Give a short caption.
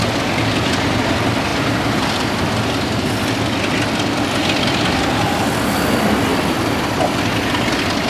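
DF11 diesel-electric locomotive running under power as it hauls passenger coaches, with the wheels clicking and clattering over the track.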